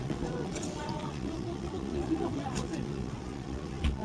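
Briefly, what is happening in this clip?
Background chatter of diners in a busy eatery, several voices overlapping.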